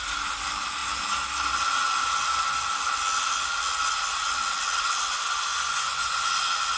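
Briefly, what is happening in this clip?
Angle grinder cutting into a steel light pole: a steady high whine over a hiss of cutting.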